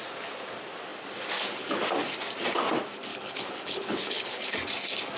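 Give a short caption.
A large kitchen knife cutting raw wild boar foreleg meat away from the bone on a cutting board, with irregular scrapes, slices and knocks of the blade on the board.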